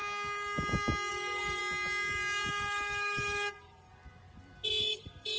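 Car horns honking in salute from cars driving past: one long steady honk that stops about three and a half seconds in, then two short beeps and another honk starting near the end.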